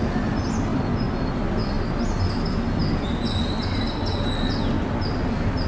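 Birds chirping in the background: many short high chirps repeating about twice a second, with a longer held note a little past the middle and a few quick falling calls, over a steady low background hum.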